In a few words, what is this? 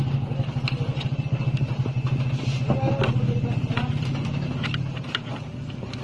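motor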